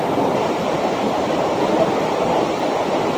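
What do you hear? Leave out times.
Shallow stream flowing, a steady, even rush of water.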